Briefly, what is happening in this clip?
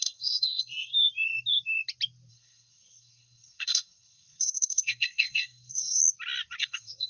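A caged songbird singing in short phrases of varied chirps, whistles and fast trills.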